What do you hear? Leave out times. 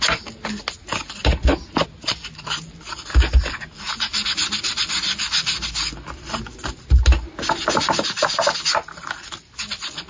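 Foam ink blending tool scrubbed against the edges of a paper journal pocket, a dry rubbing scuff. Scattered sharp clicks and a few dull knocks come from the paper and tool being handled against the cutting mat.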